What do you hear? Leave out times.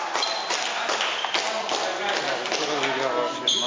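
Table tennis rally.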